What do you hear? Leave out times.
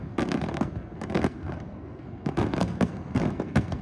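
Aerial fireworks bursting: many sharp bangs at irregular intervals, some in quick clusters, over a continuous rumble.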